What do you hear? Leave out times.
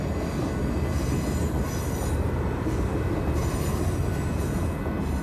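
Union Pacific yellow passenger cars rolling past at close range.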